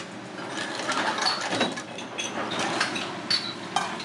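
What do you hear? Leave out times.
Shells of abalone, clams, scallops, whelks and crabs clicking and clinking against each other and against a stainless steel pot as the seafood is handled, a quick irregular run of knocks.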